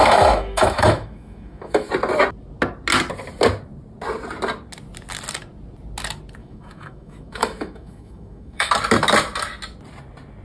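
Small items being put into a white plastic desk organiser and its clear pull-out drawers: irregular clicks, taps and short rattles of hard plastic, with a longer, louder clatter about eight and a half seconds in.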